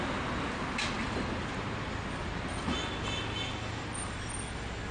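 Steady city street traffic noise, with a sharp click about a second in and a short knock near three seconds.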